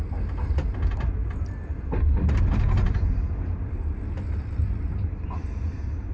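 Type 25G soft sleeper passenger car heard from inside as the train runs, a steady low rumble with scattered clicks, then a louder run of clacks and knocks from the wheels on the track about two to three seconds in.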